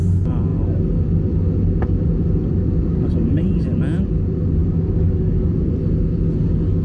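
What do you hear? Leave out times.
Steady drone of a passenger jet's cabin in flight, a loud low hum with engine and airflow noise.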